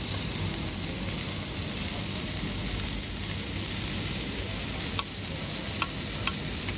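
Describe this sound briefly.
King prawns sizzling on an electric contact grill: a steady frying hiss with scattered small pops.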